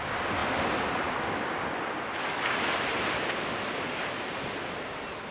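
Sea waves washing onto a shingle beach: an even rush that swells twice and eases off toward the end.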